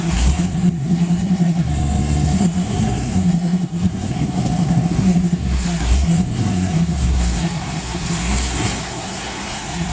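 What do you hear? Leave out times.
Rock-crawling Jeep CJ's engine running under load, revving up and easing off several times as the Jeep climbs over boulders.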